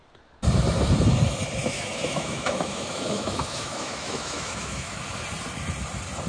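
Narrow-gauge steam locomotive 12A of Puffing Billy hissing steam, a steady hiss that starts abruptly about half a second in and is loudest at first.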